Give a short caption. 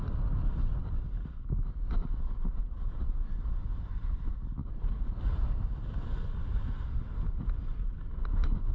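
Wind buffeting the microphone while skiing downhill, a loud steady rush that swells and eases.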